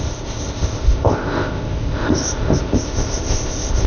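Stylus writing on a tablet: faint, scratchy strokes come and go, with a few light taps.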